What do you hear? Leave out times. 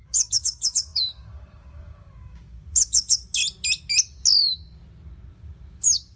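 Orange-headed thrush (anis merah) singing loudly.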